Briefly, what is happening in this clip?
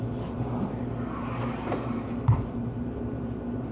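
Household steam iron sliding and scuffing over trouser fabric on an ironing board.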